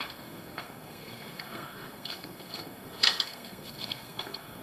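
Hands handling paracord over a wooden surface: faint rubbing and small ticks, with one sharper click a little over three seconds in.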